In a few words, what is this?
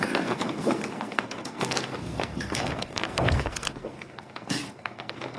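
wrapping paper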